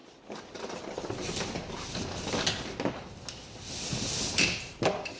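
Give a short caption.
Knocks, scrapes and a stretch of hissing rustle as a heavy plastic tarp is handled on the hoop frame of a covered trailer.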